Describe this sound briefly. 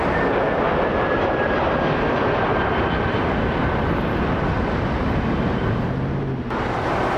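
UPS Airbus A300 freighter's jet engines at takeoff power, a loud steady roar through the takeoff roll and climb-out, with a high whine that slowly falls in pitch as the jet passes.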